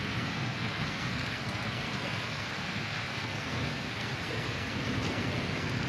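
Torrential rain falling steadily: an even, unbroken hiss of a downpour.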